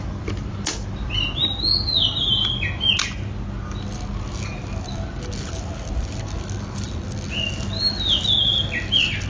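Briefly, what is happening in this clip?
Sharp mechanical clicks from a Hasselblad A12 film magazine being worked by hand, reset and tested to check that its mechanism runs smoothly.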